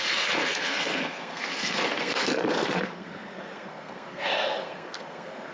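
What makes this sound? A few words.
backpack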